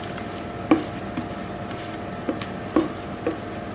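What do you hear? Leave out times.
Egg-coated spaghetti sliding wetly out of a plastic bowl into a springform pan as a spatula pushes it along.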